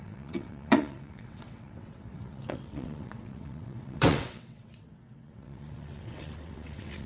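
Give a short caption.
The hood of a 2022 Subaru Ascent being closed: a couple of sharp knocks.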